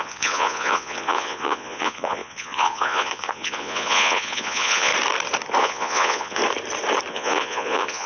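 Close-miked biting and chewing of crunchy frozen mixed ice coated in purple powder and matcha powder: rapid, irregular crackling crunches, with a big bite into a chunk about three and a half seconds in.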